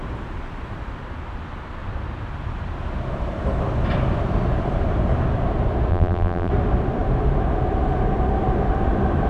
Bonn, Alemania - The Bridge
Recorded under the edge between concrete and metal parts of the brigde.